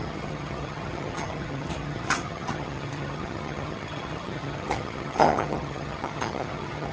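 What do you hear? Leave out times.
Scattered metallic clicks and knocks as a bicycle saddle's clamp and seat post are handled and fitted together.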